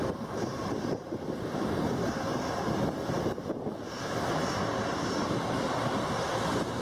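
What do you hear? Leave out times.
Airbus A320's IAE V2500 jet engines running at low taxi power as the airliner turns onto the runway, a steady whine over a broad rushing noise of heavy rain.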